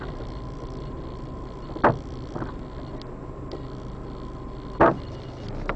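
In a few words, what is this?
vehicle interior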